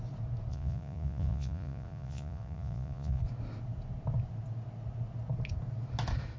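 Small scattered clicks and taps of metal parts and a small screwdriver as an aircon vacuum pump is put back together by hand, with a cluster of louder clicks about six seconds in. A steady low hum runs underneath.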